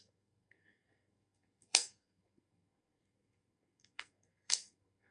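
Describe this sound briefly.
Snow crab leg shells being cracked and snapped apart by hand.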